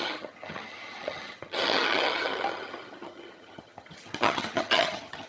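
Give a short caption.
A toy balloon being blown up by mouth in two long breaths, with some handling clicks.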